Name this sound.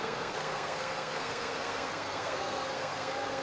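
skidder engine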